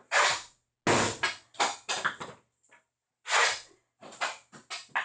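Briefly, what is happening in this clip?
Hockey stick shots with a CCM Heat stick: repeated sharp cracks of the blade striking rubber pucks and the floor.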